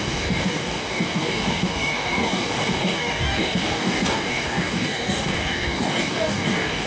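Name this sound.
freight train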